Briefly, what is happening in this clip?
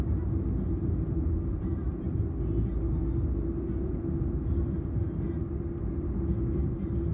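Steady road and engine noise inside a car's cabin while cruising on a highway at about 80 km/h: a constant low rumble with a steady hum.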